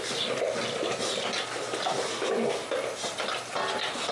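English bulldog licking and nosing his already-empty metal food bowl, making irregular small clicks and taps of the bowl.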